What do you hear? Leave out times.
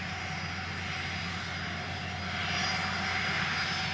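Steady propeller whine of a small camera drone flying low and fast.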